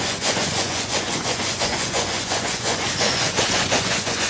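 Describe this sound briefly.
A hand rubbing a long-haired cat's belly fur: faint, quick, even swishing strokes.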